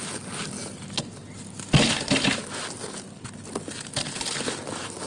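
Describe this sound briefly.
Small dry, porous sandy cement blocks crumbled by hand.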